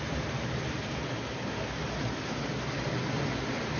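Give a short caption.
1905 Bing live-steam 0 gauge tinplate locomotive running with its passenger cars on tinplate track: a steady hissing rattle of steam and wheels on the metal rails, with a low rumble underneath.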